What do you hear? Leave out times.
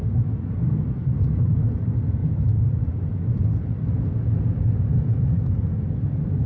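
Steady low rumble of a car driving at highway speed, heard from inside the cabin: engine and tyre noise on a wet, snowy road, with faint scattered ticks.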